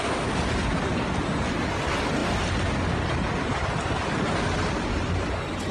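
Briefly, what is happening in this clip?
Small waves breaking and washing up a sandy beach in a steady rush, with wind buffeting the microphone.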